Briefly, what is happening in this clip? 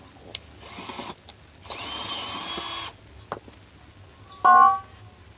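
Power drill running in short bursts.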